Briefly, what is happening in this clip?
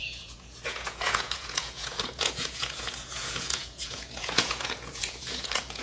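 Paper wrapper crinkling and tearing as hands unwrap a bar of white baking chocolate: a steady run of quick, irregular crackles.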